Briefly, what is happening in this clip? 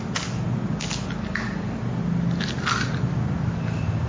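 A raw egg cracked open and dropped into a glass bowl of mashed potato.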